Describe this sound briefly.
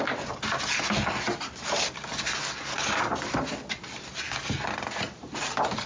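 Hardcover picture book being opened by hand, its cover and paper pages rustling and tapping as they are turned.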